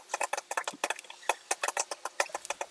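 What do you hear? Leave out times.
Tape being peeled off a freshly painted crankbait body, with a hobby knife tip picking at the tape edges: a dense, continuous run of small crackles and scratchy clicks.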